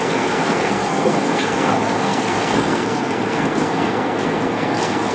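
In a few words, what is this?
running water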